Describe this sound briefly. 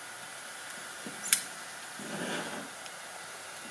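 A tablet being set into the spring clamp of a tablet mount on a drone remote controller.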